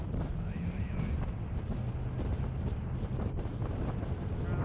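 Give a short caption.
Jet boat under way on a river: its 6.2-litre V8 engine runs steadily under heavy wind buffeting on the microphone and rushing water, with spray coming over the bow.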